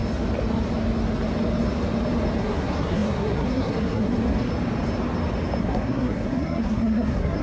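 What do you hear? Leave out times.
Alstom C-series electric railcar standing with its onboard equipment humming steadily.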